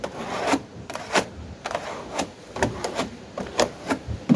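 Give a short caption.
Hand spreader scraping and smoothing green body filler over a car's sill panel.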